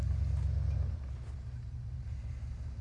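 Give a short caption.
Lifted pickup truck's engine running with a deep, pulsing rumble.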